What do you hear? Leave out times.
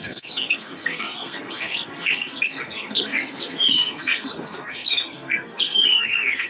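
Many small birds chirping and twittering in quick, overlapping calls.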